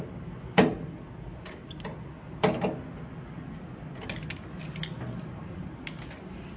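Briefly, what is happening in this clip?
Scattered small clicks and knocks of a screwdriver working wires into a plastic terminal block and of cables being handled.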